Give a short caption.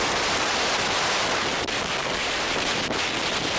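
Loud, steady rush of wind over a helmet-mounted camera microphone on a motorcycle moving at road speed, with no clear engine note above it.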